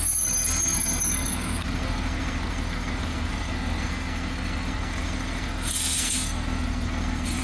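School bus engine idling with a steady low hum, and a short hiss of the air brakes about six seconds in.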